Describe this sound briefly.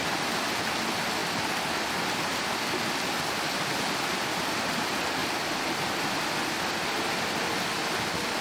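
Steady, even rush of water.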